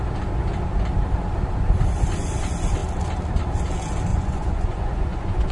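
Steady low background rumble, with a faint hiss about two seconds in.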